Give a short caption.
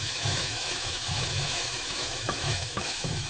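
Black beans, peppers and onions sizzling in a hot frying pan while a wooden spoon stirs them, with a few light knocks of the spoon against the pan.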